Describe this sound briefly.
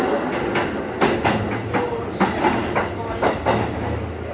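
Sanyo Electric Railway 6000 series electric train running, heard from inside the passenger car: a steady low rumble with irregular sharp clicks of the wheels over rail joints.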